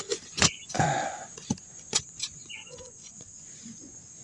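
A few light clicks and knocks of plastic bottle caps and containers being handled and opened, with a short scrape about a second in. A faint bird chirp comes around the middle, over a steady faint high-pitched hiss.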